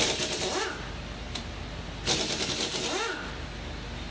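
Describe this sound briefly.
An impact wrench hammering bolts loose on an engine block.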